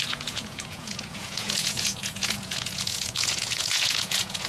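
Plastic snack wrapper crinkling as it is torn open: a run of crisp crackles, loudest in a burst about four seconds in.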